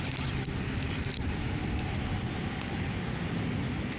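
Steady low outdoor rumble with scattered small, sharp clicks and ticks as a baitcasting reel and a soft plastic frog lure are handled and cleared of weed.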